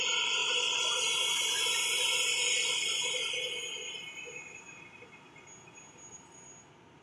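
ATR 72-500's turboprop engines running at low power with the propellers turning: a high-pitched whine of several steady tones that fades away over the second half as the aircraft turns and moves off.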